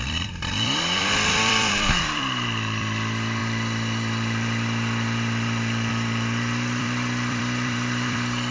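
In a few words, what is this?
fire pump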